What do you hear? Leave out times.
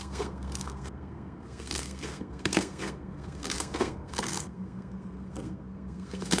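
Clear slime being stretched and pulled by hand.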